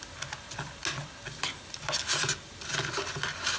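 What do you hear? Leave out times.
A metal spoon stirring damp sawdust and coconut shavings in a tub: faint scraping and rustling, with a few sharp clicks of the spoon against the tub.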